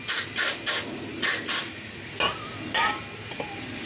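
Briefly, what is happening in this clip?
Cordless power tool run in repeated short bursts on the bolts of a Nissan 350Z's transmission brace, among clicks and clatter of metal parts being handled.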